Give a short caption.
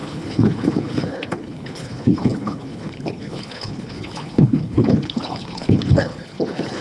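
Wet pot rope hauled hand over hand into a small dinghy and dropped in coils on the floor: rope rubbing and irregular knocks and clatter against the boat.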